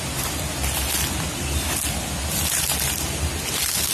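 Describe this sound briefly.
Footsteps crunching through dry leaf litter and brushing through low undergrowth, heard as irregular short crackles and rustles.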